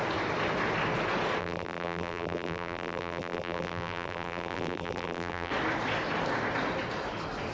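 Audience applauding steadily, tapering off near the end.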